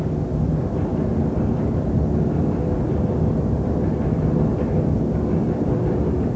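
A steady low rumble with a faint hum in it.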